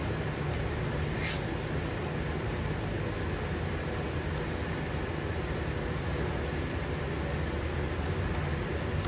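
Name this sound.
cricket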